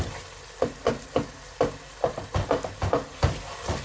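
Wooden spoon knocking against a coated cooking pot, about a dozen quick, uneven strokes, as boiled brain pieces in thick masala are broken up.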